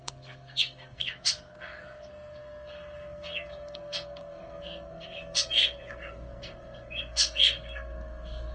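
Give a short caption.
Small electric air pump of an Aircase upper-arm blood pressure monitor running steadily as it inflates the arm cuff.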